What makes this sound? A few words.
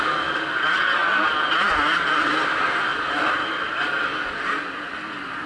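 motorcycle engine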